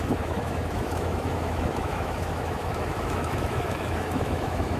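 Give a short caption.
Steady engine and tyre noise of a road vehicle driving across a bridge.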